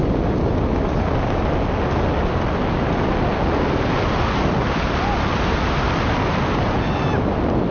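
Wind rushing over the camera microphone during a tandem parachute descent under an open canopy, a loud, steady low rumble.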